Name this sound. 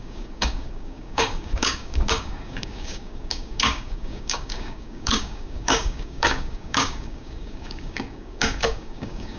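slime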